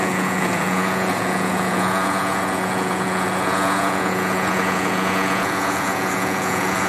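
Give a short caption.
Electric blender running, puréeing watermelon chunks with milk; the motor's pitch wavers as the chunks churn.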